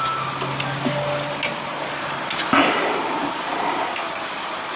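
Scattered small clicks and taps of a metal wicking pick against the gold-plated deck and coil of a Desire Mad Dog RDA as cotton wick is tucked in, the sharpest a little past one and a half seconds and about two and a half seconds in.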